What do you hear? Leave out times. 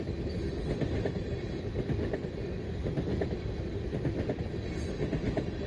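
A freight train of tank cars rolling past, its steel wheels running steadily over the rails with a continuous low rumble.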